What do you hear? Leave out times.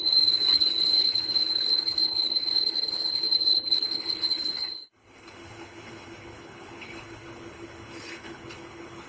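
Knife chopping Indian borage leaves and small onions on a glass cutting board.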